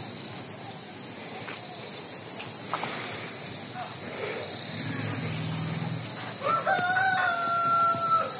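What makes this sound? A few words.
rooster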